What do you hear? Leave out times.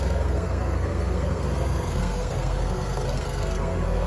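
Carlton 7015 TRX tracked stump grinder running steadily under load as its cutter wheel grinds down a tree stump, engine drone and cutting noise blended together.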